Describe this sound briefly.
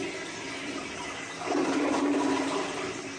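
1936 tan Standard compact toilet flushing.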